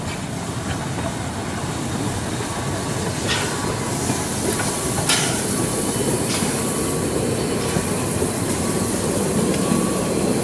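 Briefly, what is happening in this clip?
Narrow-gauge train running on the track, its wheel and rail noise growing steadily louder, with a few sharp clicks and some wheel squeal.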